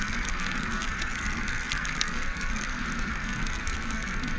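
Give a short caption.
Steady hiss of bicycle tyres rolling on a rain-soaked road, with wind rumbling on the camera and small ticks of raindrops hitting the housing.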